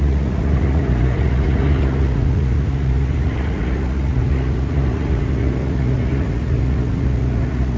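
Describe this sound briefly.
A steady low mechanical hum and rumble, with a constant drone that holds one pitch.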